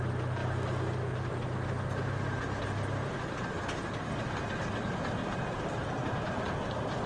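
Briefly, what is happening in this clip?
Small zoo train running along its track: a steady low engine hum that swells and eases, with the rumble and rattle of the open passenger cars rolling on the rails and a few sharp wheel clicks.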